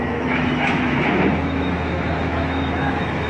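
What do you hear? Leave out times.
Heavy diesel engine running with a steady low hum, from a JCB tracked excavator being loaded onto a truck's flatbed trailer.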